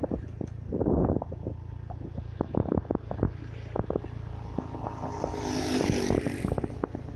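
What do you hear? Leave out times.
A vehicle travelling along a road: a steady low engine drone with frequent short knocks and rattles.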